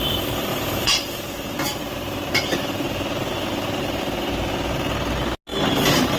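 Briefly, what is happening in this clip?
Steady low rumble of background noise.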